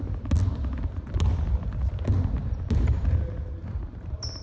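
Basketball dribbled on a hardwood gym floor, with a sharp bounce about every second. A short high squeak near the end is typical of sneakers on the court.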